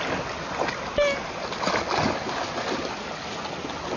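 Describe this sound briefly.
Mountain stream running over rocks, with border collies splashing through the shallow water.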